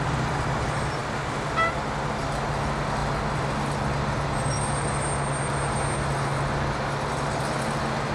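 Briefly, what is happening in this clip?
Fire trucks driving slowly past in a line, their engines making a steady low drone.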